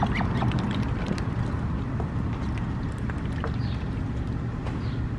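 A white Muscovy duck dabbling its bill in a tub of water: small irregular splashes and wet clicks over a steady low rumble.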